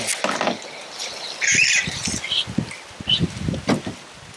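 Dry-bush outdoor ambience: a bird chirps about two seconds in and again briefly later, over scattered low knocks and rustles.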